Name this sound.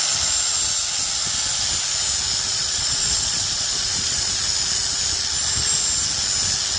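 angle grinder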